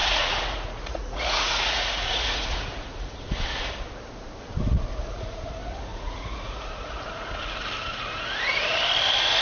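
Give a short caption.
Traxxas Stampede 4x4 RC truck's brushless motor (Turnigy 3665 3190kv, on a 3S LiPo) whining up in pitch as it accelerates, several times over.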